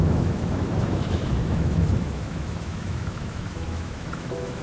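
A low roll of thunder over steady rain, the rumble easing off after about two seconds and leaving the rain hiss. A few faint held tones come in near the end.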